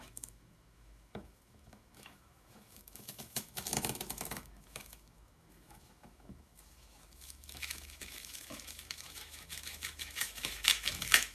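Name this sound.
plastic wrap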